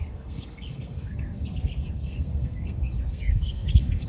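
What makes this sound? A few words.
birds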